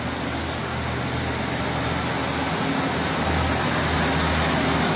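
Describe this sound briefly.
Class 156 Super Sprinter diesel multiple unit pulling away and passing close by: its underfloor Cummins diesel engines working under load with a low hum and a steady high whine over the rumble of the wheels.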